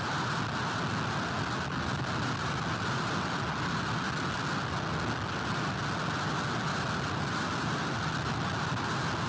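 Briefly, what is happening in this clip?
Steady, unbroken roar of storm wind and heavy surf during Hurricane Florence, holding at one level throughout.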